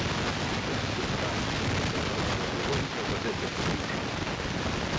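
Loud, steady hiss-like noise across the whole range, with no clear speech standing out of it.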